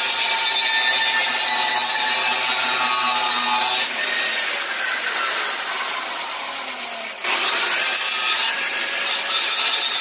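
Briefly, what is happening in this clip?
Angle grinder cutting through the steel bolts that hold a snowblower's engine to its frame: a loud, steady, high-pitched grinding hiss.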